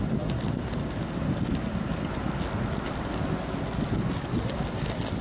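Wind rushing over the microphone of a camera riding along on a moving road bicycle, a steady low rumble with faint scattered ticks.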